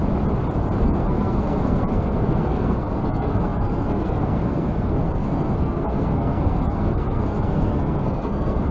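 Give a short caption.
Steady road and engine noise of a vehicle cruising at highway speed, heard from inside the cab through a dash-cam microphone. The rumble stays level throughout, with no distinct events.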